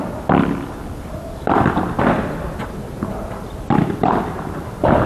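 Padel rally: a ball struck back and forth by padel rackets and bouncing on the court, heard as about seven sharp knocks at uneven intervals.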